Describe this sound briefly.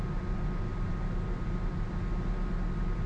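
Steady low rumble and rush of a large ferry under way at sea, heard on deck: ship's machinery hum mixed with wind and water from the hull and wake.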